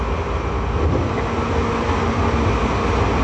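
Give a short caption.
Seibu 2000 series electric train running, heard from inside the car above its line breaker: rumbling wheel and rail noise with steady motor and gear tones.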